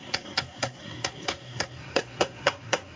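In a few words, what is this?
hammer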